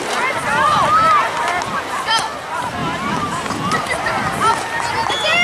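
Overlapping shouted calls from young players and adults on the sideline during a youth soccer match, rising and falling throughout but with no clear words.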